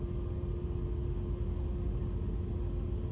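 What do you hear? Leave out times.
Boeing 717-200's rear-mounted Rolls-Royce BR715 turbofans heard from the cabin, spooling up for takeoff.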